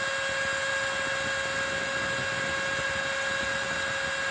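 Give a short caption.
Router spindle of a home-built CNC machine running steadily while it mills pockets into foam, a constant high whine over a wide hiss, with a vacuum drawing chips away through the hose.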